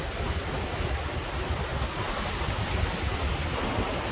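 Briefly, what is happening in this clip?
Sea waves washing and churning among shoreline rocks, a steady rushing noise, with a low rumble of wind buffeting the microphone.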